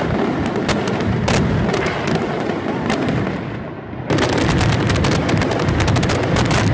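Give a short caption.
Daytime fireworks display, smoke shells bursting overhead in a dense, rapid barrage of bangs and crackles.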